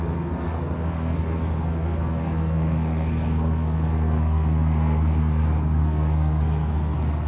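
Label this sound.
engine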